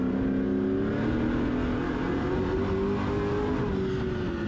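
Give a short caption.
Race truck's engine heard from inside the cockpit at racing speed.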